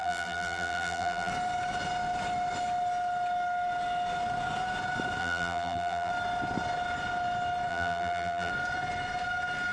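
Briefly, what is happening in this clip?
Outdoor tornado warning siren sounding one steady, unbroken tone with a few faint knocks and low road noise beneath it; the siren signals a tornado warning with a large tornado on the ground.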